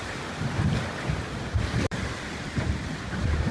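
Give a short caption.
Sea waves splashing and washing against the rocky foot of a cliff right beside a small boat.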